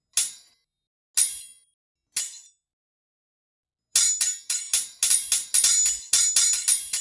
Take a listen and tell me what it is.
Sound effects > Objects / House appliances
Sword hits sounds inspired fate heaven feel 03 FINAL
sounds of small katana blades inspired by ufotable heaven feel and demon slayer infinity castle. Can be used for characters wielding katanas, spears, Knives or tessen.
anime, attack, battle, blade, clash, combat, demonslayer, duel, fight, fighting, hit, karate, katana, knife, light, martialarts, medieval, melee, metal, metallic, ninjutsu, samurai, sword, swords, ting, weapons